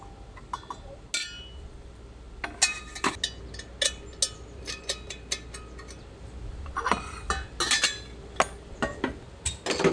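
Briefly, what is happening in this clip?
Stainless steel cups and camp cookware clinking and knocking as they are handled and set down on a metal camp table.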